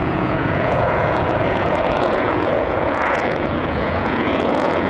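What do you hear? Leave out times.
Loud, steady jet noise from a Saab JAS 39 Gripen fighter's single Volvo RM12 afterburning turbofan as the jet flies its display.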